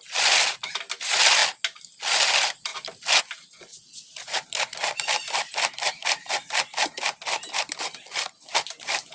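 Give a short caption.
Homemade plastic-jug cable reel being turned by hand: plastic rubbing and scraping in several short strokes.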